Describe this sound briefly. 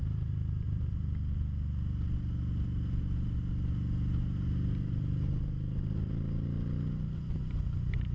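2013 Harley-Davidson V-Rod Muscle's liquid-cooled Revolution V-twin running under way, heard from the rider's seat.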